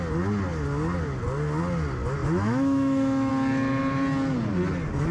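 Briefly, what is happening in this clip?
Snowmobile engine revving up and down in quick, repeated blips of the throttle while riding through trees in snow.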